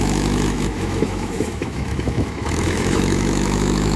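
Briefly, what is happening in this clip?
Mahindra Arjun 605 tractor's diesel engine working under a heavy load of two sugarcane trailers, about 35 tonnes, its revs rising and falling several times.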